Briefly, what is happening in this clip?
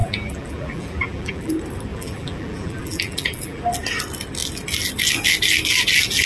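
Fingers working a wet slime mixture in a plastic bowl.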